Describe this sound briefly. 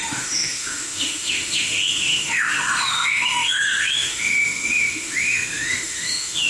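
Male Chinese hwamei (Garrulax canorus) singing a long, rapid run of varied whistled phrases, with notes sliding up and down and breaking only briefly.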